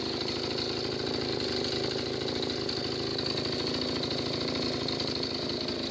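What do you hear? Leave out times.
Vintage J.A.P. engine-driven water pump running steadily at a constant speed, the engine under load from the pump.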